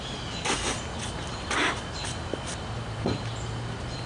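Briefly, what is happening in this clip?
Scattered knocks, clunks and short rustles of supplies being set down and handled on a wooden workbench: a steel motorcycle exhaust pipe, a roll of exhaust wrap and other items.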